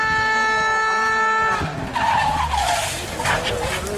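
A horn sounds one loud, steady note for about a second and a half, starting and stopping abruptly. Voices then shout.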